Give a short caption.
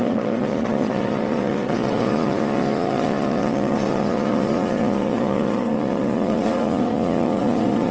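Chevy Blazer mega truck's engine revving hard as the truck churns through deep mud and water.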